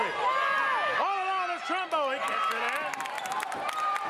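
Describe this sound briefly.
Basketball game sound in a gym: several voices of players and spectators calling out over one another, and a basketball bouncing on the hardwood court.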